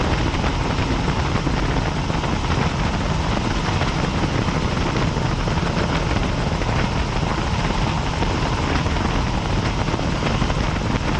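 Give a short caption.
Helicopter in flight: loud, steady rotor and engine noise, heaviest in the low end, with a faint steady whine over it.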